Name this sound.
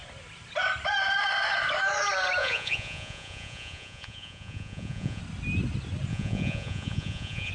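rooster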